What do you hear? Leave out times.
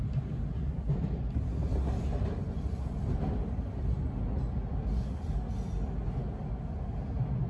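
Toronto TTC Line 2 subway train, a Bombardier T1, heard from inside the car running at speed as it goes from the open viaduct into the tunnel: a steady, loud rumble of steel wheels on rail.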